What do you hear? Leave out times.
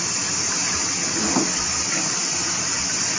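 Kitchen sink faucet running steadily, a continuous hiss of water, with a few faint knocks.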